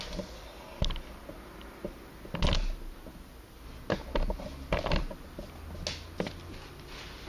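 Handling noise: a scattered series of sharp knocks and creaks, the loudest a little under two and a half seconds in, with several more between three and a half and six and a half seconds in.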